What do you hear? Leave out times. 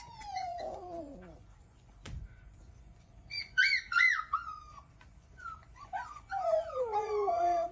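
Husky puppies whining and crying: a run of short whines that fall in pitch, a pause.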